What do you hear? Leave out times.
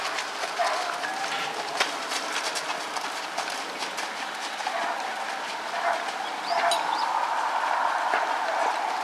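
Hoofbeats of a Thoroughbred horse trotting on wet, muddy dirt arena footing, a steady run of soft thuds.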